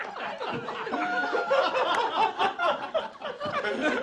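A group of men and women laughing together at a joke's punchline, many chuckles and laughs overlapping.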